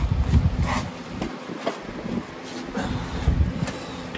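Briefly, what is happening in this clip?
Scattered clicks, clinks and knocks of hand tools and metal parts as a Jeep Cherokee's front shock absorber is fitted to its mounts, over a steady low hum.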